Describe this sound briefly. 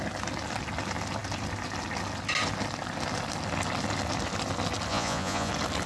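Pork and jackfruit curry simmering in a steel wok: a steady bubbling hiss.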